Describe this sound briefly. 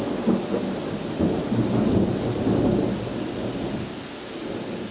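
Thunder rolling.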